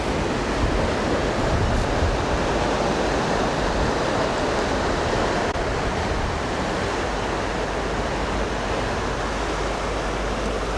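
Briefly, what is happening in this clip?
Rough sea surging against a rocky shore and into a narrow wave-cut inlet: a steady rushing noise with a low rumble underneath, swelling slightly now and then.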